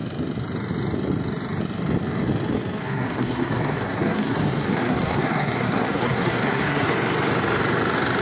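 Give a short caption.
Small engine of a walk-behind reaper running steadily under load as it mows a standing green crop.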